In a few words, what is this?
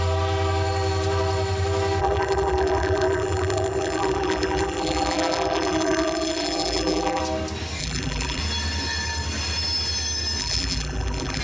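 train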